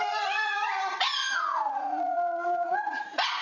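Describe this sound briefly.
Boston Terrier howling.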